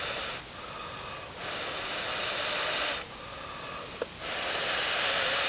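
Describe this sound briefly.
Long, hard breaths blown into a grass tinder bundle holding a char-cloth ember struck from flint and steel, to coax it into flame.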